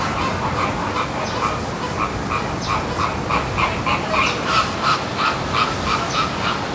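An animal calling in a series of short, repeated yelps, about three to four a second, growing more distinct from about two and a half seconds in.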